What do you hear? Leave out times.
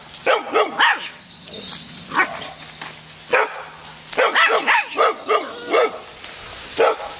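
A small terrier and a yellow Labrador barking back and forth across a chain-link fence, in irregular loud barks, some in quick clusters and some single.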